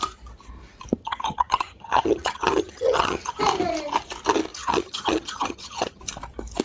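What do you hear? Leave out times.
Matcha-powder-coated ice being bitten and chewed.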